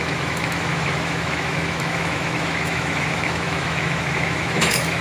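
Steady low hum with a hiss from a pan of spinach curry simmering on a gas stove. A short sharp clink comes about four and a half seconds in.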